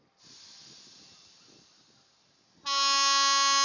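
A Sri Lanka Railways diesel train with a steady hiss, then one loud, steady blast of the locomotive's horn, about a second long, starting almost three seconds in.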